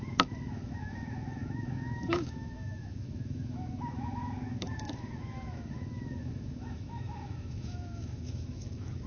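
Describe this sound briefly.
Chickens clucking and calling throughout, over a low steady hum. Sharp taps sound as engorged ticks are crushed on concrete.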